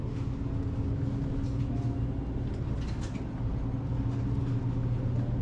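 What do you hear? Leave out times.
Steady low hum of a supermarket's background noise, with a few faint clicks over it.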